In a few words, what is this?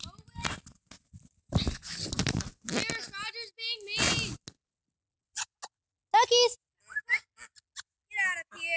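phone handling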